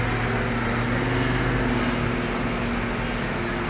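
Bus engine idling steadily, a constant low hum under the general din of a busy bus terminal.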